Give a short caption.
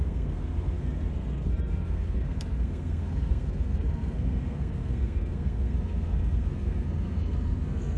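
A car engine idling steadily, a low rumble heard from inside the vehicle's cabin, with a few faint ticks.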